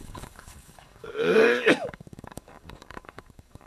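A man coughing, the loudest cough coming about one and a half seconds in, followed by a run of small quick clicks.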